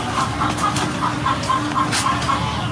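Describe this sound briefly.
Chickens clucking in a run of short repeated calls.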